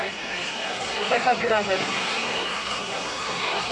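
A go-kart engine running steadily, with people talking over it.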